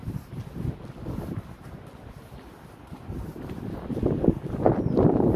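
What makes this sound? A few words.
wind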